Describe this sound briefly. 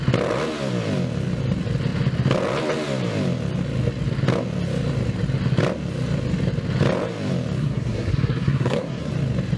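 Aprilia ETV 1200 Caponord's 1200 cc V-twin through a Dominator HP1 silencer, revved again and again at standstill.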